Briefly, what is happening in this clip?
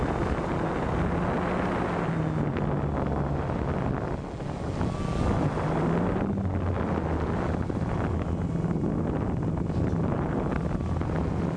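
The RC EYE One Xtreme quadcopter's electric motors and propellers run steadily as a buzzing hum whose pitch drifts up and down as the drone manoeuvres, with wind noise on the onboard camera's microphone.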